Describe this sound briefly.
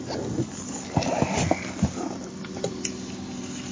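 Handling noises as a small pike caught on a trolled spoon is brought aboard.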